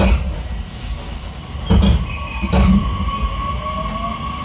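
Inside a JR Kyushu 813 series electric train's motor car pulling away: three heavy thumps of the wheels over the track in the first three seconds, then the traction motors' whine sets in and rises as it accelerates.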